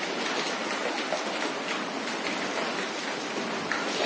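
Steady rain falling, an even hiss with scattered faint ticks.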